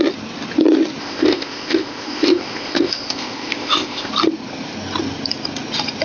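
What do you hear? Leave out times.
Ice crunching close to the microphone.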